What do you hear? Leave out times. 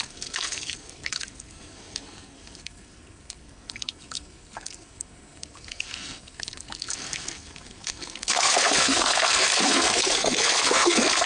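Water splashing and trickling as a keepnet holding crucian carp is lowered and lifted in shallow water.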